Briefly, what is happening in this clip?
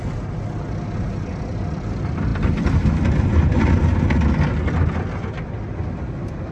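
Tunnel car wash heard from inside the car: cloth wash strips rubbing over the body and glass, with water and foam spraying onto the windshield.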